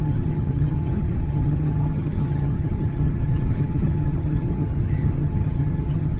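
Cabin noise inside a Boeing 787 Dreamliner on final approach with flaps extended: a steady low rumble with a thin steady tone running through it.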